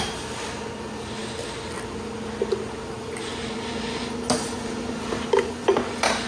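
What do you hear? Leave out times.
Clinks, clatter and knocks of stainless steel prep-table lids, scoops and tongs as fruit is picked up and dropped into a plastic blender jar, irregular and scattered throughout, over a steady low hum.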